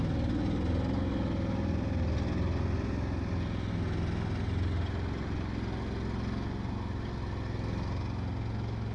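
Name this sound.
vehicle engine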